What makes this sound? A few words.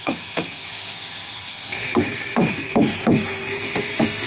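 hammer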